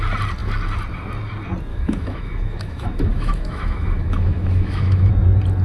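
A boat's motor idling with a steady low hum, growing a little louder near the end.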